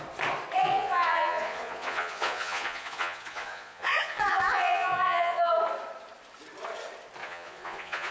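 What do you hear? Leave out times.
High-pitched wordless voices, shrieks and shouts, coming in several bursts.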